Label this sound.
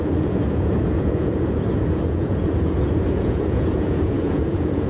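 freight train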